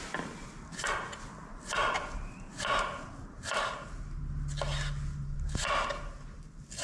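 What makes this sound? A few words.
knife chopping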